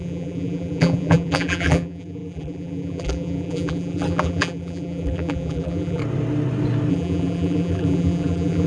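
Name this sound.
dishes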